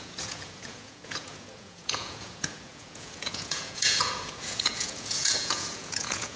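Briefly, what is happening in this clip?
Close-miked chewing of matar (pea-stuffed) paratha, with many short wet mouth clicks and crackles, and the rustle of flatbread being torn by hand.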